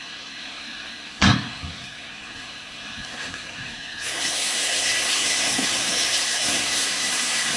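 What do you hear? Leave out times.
Bathroom sink tap turned on.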